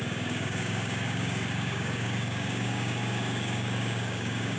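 An engine idling steadily: an even, low hum that holds without change.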